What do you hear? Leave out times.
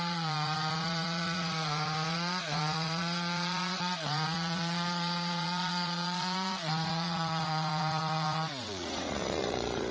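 Two-stroke chainsaw cutting into a tree stump.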